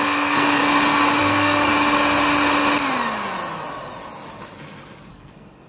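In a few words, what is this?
hand mixer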